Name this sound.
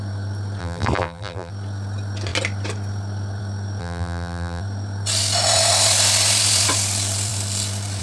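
frying food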